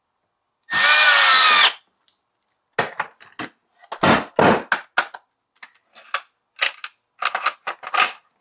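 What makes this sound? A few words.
cordless drill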